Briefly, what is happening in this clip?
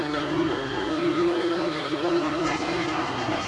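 CNC machine tool in a roll-making shop running with a steady hum and a higher steady whine over mechanical noise.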